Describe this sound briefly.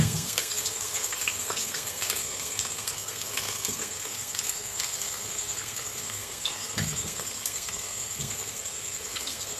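Chicken pakoras deep-frying in hot oil in a karahi: a steady sizzle with fine crackling. Over it runs a steady high-pitched trill, and there are a couple of brief low knocks.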